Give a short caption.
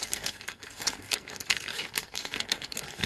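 Wrapping being crinkled and torn off as an item is unwrapped: a steady run of irregular crackles.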